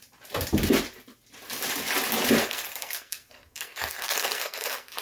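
Plastic food bags crinkling as they are handled, in three bursts, with a louder thump about half a second in.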